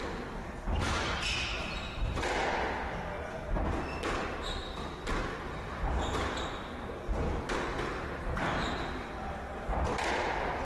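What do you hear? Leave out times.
Squash rally.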